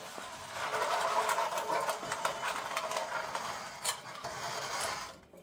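Stock steel exhaust system of a Dodge Durango R/T, mufflers and long pipes, dragged out across a concrete driveway. The metal scrapes and rattles steadily for several seconds, then stops, with a single clank near the end.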